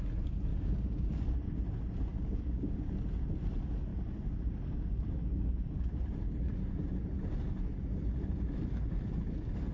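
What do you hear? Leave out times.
Car engine and road noise heard from inside the cabin while driving, a steady low rumble with faint occasional knocks and rattles.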